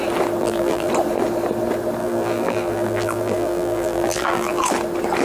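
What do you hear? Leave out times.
Close-miked eating of breaded fish sticks and green peas: biting and chewing, with many short sharp crunches and clicks at irregular intervals, over a steady low hum.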